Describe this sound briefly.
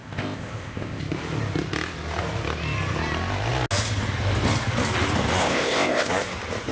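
Enduro motorcycle engines racing past on a dirt trail, revving up and dropping back again and again as the bikes accelerate and shift.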